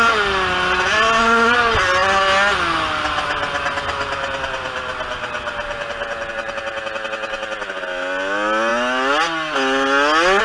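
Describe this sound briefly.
Kawasaki KX65's small two-stroke single-cylinder engine heard from the bike while it is ridden, revving up and down over and over as the rider works the throttle and gears.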